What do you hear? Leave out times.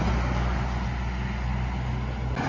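Heavy trucks driving past with steady engine and tyre noise.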